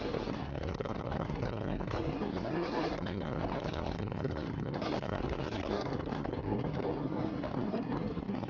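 A steady, loud rush of wind buffeting the camera microphone, mixed with the hiss of a snow tube sliding fast down a packed-snow run.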